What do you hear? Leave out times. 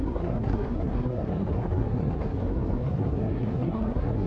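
Steady wind noise on a microphone held out of a moving passenger train's door, over the running noise of the coach on the track.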